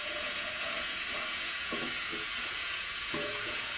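Ghee sizzling as it melts and heats in a wok, with a steady hiss, stirred with a wooden spoon that gives a few soft scrapes. A thin, steady high-pitched whine runs underneath.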